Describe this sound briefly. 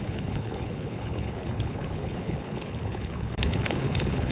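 Skateboard wheels rolling over pavement: a steady rough rumble with a few faint clicks.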